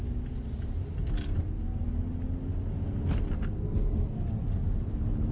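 Cabin noise of a 2009 Mazda 3 SP25 on the move: its 2.5-litre four-cylinder engine running under a steady low road rumble. The engine note climbs slightly in the second half. The car is driving smoothly with no underbody rattles.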